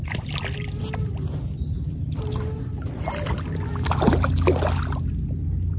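A hooked trout splashing and thrashing at the water's surface near the bank, in a burst of splashes around the middle, over a steady low rumble of wind on the microphone.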